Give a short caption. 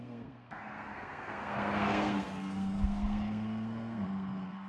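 BMW X4 M Competition's 3.0-litre twin-turbo inline-six with M sport exhaust, driving past in a string of short clips with abrupt cuts between them.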